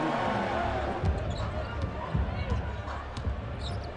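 Arena game sound during a basketball game: steady crowd din with a basketball bouncing on the hardwood court several times at an uneven pace, and faint commentary.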